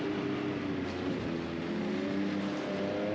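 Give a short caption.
Snowmobile engine running at low, steady revs.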